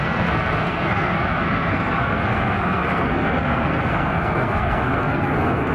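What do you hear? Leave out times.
Jet engine noise from a B-1B Lancer's four turbofan engines at takeoff power as the bomber lifts off and climbs away.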